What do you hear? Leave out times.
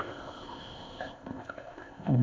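Scuba diver breathing through a regulator, heard underwater: a short hiss on each inhalation.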